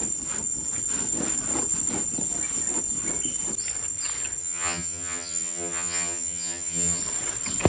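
A steady high-pitched insect trill runs behind soft scraping and brushing of sandy soil as hands and a hammer smooth the ground. A single sharp tap comes about seven and a half seconds in.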